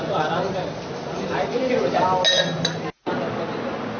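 Indistinct voices of people talking in a room, with a brief high-pitched clink about two and a half seconds in. The sound drops out for a split second just after three seconds, where the shot changes.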